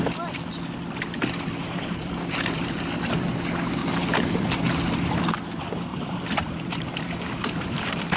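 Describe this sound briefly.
Escort motorboat's engine humming steadily, with water rushing and the swimmer's front-crawl strokes splashing alongside.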